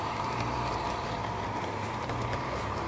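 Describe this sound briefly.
Model train running: the electric motor of a model DB V 200 diesel locomotive whines steadily as it hauls its coaches, with scattered light clicks from the wheels over the rail joints.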